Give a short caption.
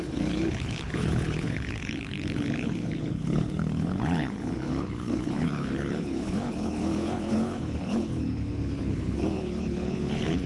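KTM 950 Super Enduro's V-twin engine running hard off-road, its revs rising and falling continually as the throttle opens and closes.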